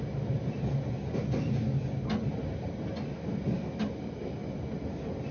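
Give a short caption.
Commuter train running through a rail tunnel, heard on board: a steady low rumble of the wheels on the rails.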